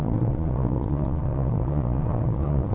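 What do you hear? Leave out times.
Steady rumble of tyres on rough pavement and wind buffeting a camera mounted low on a moving e-bike.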